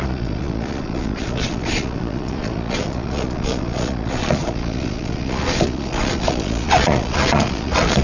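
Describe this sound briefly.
Knife work on a wooden cutting board: scattered sharp knocks and small snaps as green beans are trimmed and tilapia fillets are cut.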